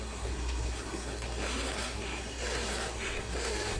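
A person slurping a mouthful of hot yaki udon noodles: a quick series of short breathy sucks and puffs, about two a second, starting about one and a half seconds in.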